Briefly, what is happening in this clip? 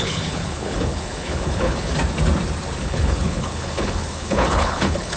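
Natural-gas garbage truck's engine running at low speed as the truck creeps forward, with several metallic clanks and rattles from the body.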